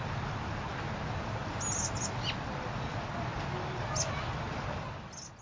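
American robin fledglings giving high, thin, squeaky begging calls to a parent for food. Short calls come in a cluster about two seconds in, again at about four seconds and once more near the end, and one call slides down in pitch.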